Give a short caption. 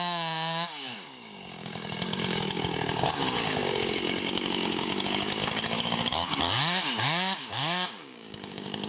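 Chainsaw cutting into the trunk of a huge tree during felling, the engine held at high speed under load.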